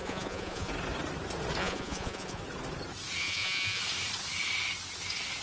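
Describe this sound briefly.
Land Rover four-wheel drive's engine running as it drives over rough ground, heard inside the cab with rattling.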